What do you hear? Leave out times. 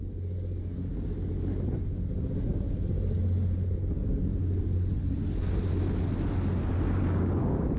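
Ferry under way: a steady low drone from its twin Yuchai YC6T540C six-cylinder marine diesels running at 1,800 rpm, mixed with wind on the microphone and rushing wake water.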